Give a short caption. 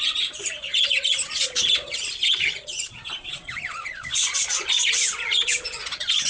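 A flock of budgerigars chattering in rapid, continuous warbling chirps.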